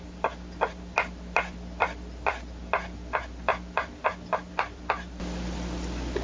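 A run of about fifteen sharp taps, roughly two to three a second, lasting about five seconds.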